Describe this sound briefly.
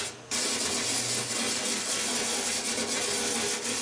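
A hand-held block scrubbed rapidly back and forth over an embossed copper sheet, a dense rasping noise.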